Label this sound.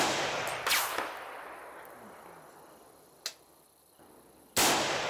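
rifle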